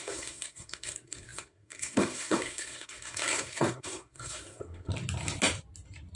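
Plastic courier mailer bag crinkling and rustling as it is handled and pulled open, with several sharp crackles of the plastic.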